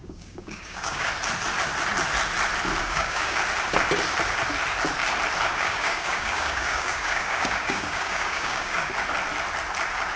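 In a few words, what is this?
applause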